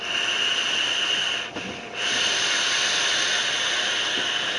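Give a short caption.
Vaper drawing on a rebuildable dripping atomizer (Tugboat V2) fired at 20 watts on a 1-ohm coil.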